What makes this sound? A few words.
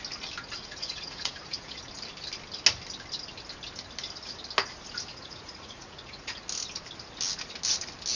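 ratchet wrench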